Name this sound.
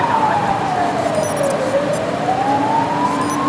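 siren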